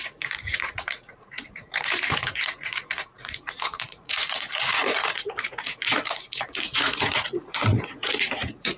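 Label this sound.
card pack wrapper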